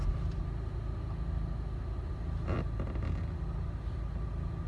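Steady low rumble inside a car's cabin, with a faint even hum over it, as of a car sitting with its engine running. A short soft noise a little past the middle.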